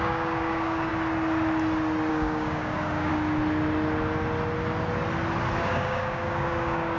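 Graupner Husky 1800S model airplane's electric motor and propeller giving a steady drone, its pitch wavering slightly as the plane flies, over a background hiss.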